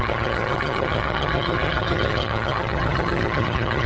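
1965 Ford 3000 tractor's three-cylinder diesel engine running steadily.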